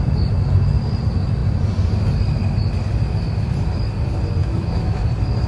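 A steady low rumble with a faint, thin high tone held over it, unchanging throughout.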